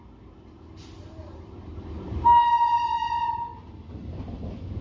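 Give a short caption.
Indian Railways electric locomotive horns sounding in a series of blasts.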